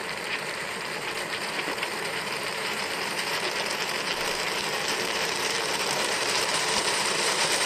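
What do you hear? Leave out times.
Cast-aluminium Mignon 2 Tazze stovetop espresso pot on a gas burner.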